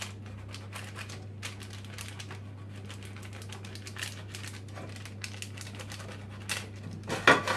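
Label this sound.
paper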